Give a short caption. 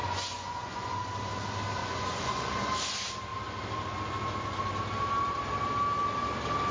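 Class 67 diesel-electric locomotive pulling away from a station under power: the low rumble of its EMD two-stroke V12 diesel under load, with a whine that climbs steadily in pitch as the train gathers speed.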